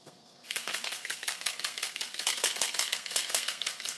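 A rapid, even run of sharp clicks, about ten a second, starting under a second in and stopping just after the end.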